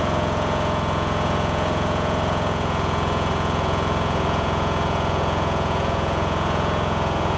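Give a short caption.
Kohler Courage engine of a Troy-Bilt Bronco lawn tractor running steadily.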